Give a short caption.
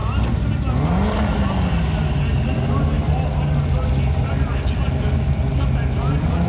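Drag racing car engines running loud at the strip, the engine pitch rising and falling and holding in steps.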